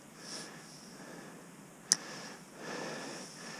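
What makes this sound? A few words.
breathing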